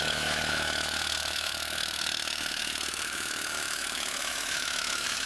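Electric reciprocating saw cutting through a car's laminated-glass rear window, its motor running steadily with the blade rasping through the glass. A slight falling whine rides over it, with a steady low hum underneath.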